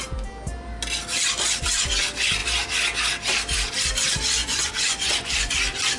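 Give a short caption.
Sandpaper rubbed back and forth by hand along a wooden axe handle, in quick even strokes with a few short pauses.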